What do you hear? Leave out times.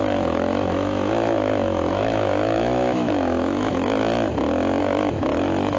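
Quad (ATV) engine being ridden hard over sand dunes, its pitch rising and falling with the throttle.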